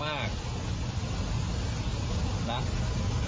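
Steady low rumble of a car heard from inside the cabin, under a few short spoken words.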